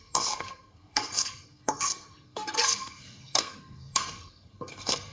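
A utensil knocking against a bowl in regular strokes while food is mixed. There are about eight sharp clinks, a little under a second apart.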